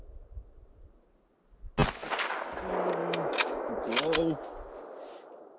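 A single shot from an M/39 Mosin-Nagant bolt-action rifle, with a long echo rolling away for about three seconds. Over the echo come four sharp clicks as the bolt is worked to chamber the next round.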